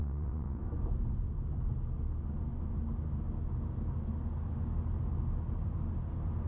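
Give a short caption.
Interior sound of a Volkswagen Golf 8's 1.5 TSI four-cylinder petrol engine and tyres while driving: a steady low hum and road rumble.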